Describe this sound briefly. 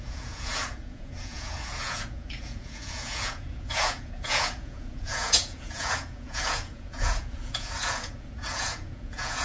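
A pet grooming brush stroking through a Jindo dog's fur.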